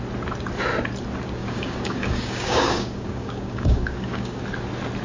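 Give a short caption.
Soft chewing and wet mouth sounds of people eating saucy macaroni and cheese, with scattered small clicks.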